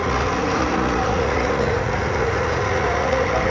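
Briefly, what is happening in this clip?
Electric countertop blender running steadily, puréeing a jug of cooking ingredients.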